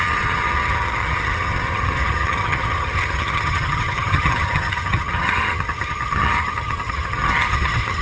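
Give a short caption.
Dirt bike engine running at trail speed, with wind on the microphone and knocks from the bumpy trail.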